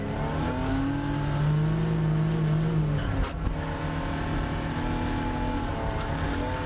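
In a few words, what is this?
car engine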